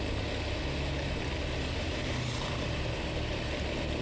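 Honda BeAT automatic scooter's small single-cylinder engine running steadily while riding, mixed with steady wind and road noise at the rider's helmet.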